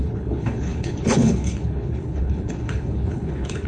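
A single sharp knock a little over a second in, with a few faint small clicks and a low steady room hum.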